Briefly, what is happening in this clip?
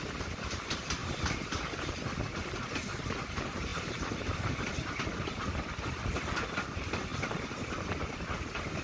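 Steam train under way, heard from the first carriage behind the tender of BR Standard Class 4MT 4-6-0 No. 75014: a steady running noise with the wheels clicking over the rails.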